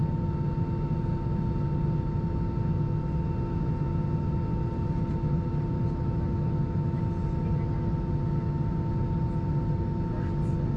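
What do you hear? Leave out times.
Steady cabin noise inside an Airbus A320 standing at the gate: a low rumble with a constant hum of several steady tones that does not change.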